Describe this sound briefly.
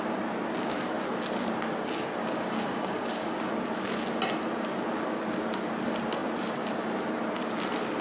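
Freshly cooked rice in a hot Staub cast-iron cocotte giving off a steady sizzle, while a wooden rice paddle stirs and scrapes through the grains with a few light clicks.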